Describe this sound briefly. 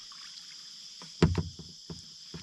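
Kayak drifting and paddling on calm water.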